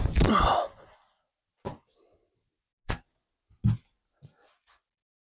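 Golf driver striking a ball off a plastic tee: a sharp, loud impact, then a second loud knock about half a second later. Four small, faint knocks follow over the next few seconds.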